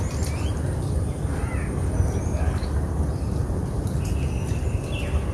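Birds calling with short chirps that fall in pitch, scattered at first and coming thick and fast in the last two seconds, over a steady low rumble.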